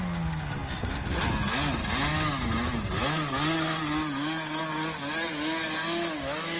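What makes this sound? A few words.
ATV engine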